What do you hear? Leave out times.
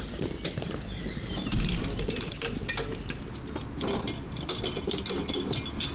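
Metal fire-hose couplings and fittings clinking and knocking as rolled hoses and equipment are handled at a fire engine.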